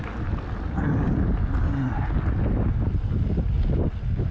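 Mountain bike riding down a dirt trail: wind buffeting the camera's microphone over a steady rumble of tyres on rough ground, with frequent knocks and rattles from the bike.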